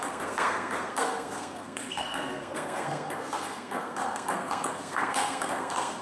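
Table tennis rally: the ball clicking sharply off the bats and the table in quick, irregular succession, one bat faced with Sauer & Tröger Schmerz OX long-pimple rubber. A brief high squeak sounds about one and a half seconds in.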